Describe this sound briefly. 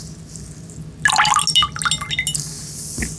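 Close-miked water dripping and splashing in irregular bursts, with wet squishing and rubbing as a soaked object is squeezed and wiped against a china saucer and a ceramic bowl.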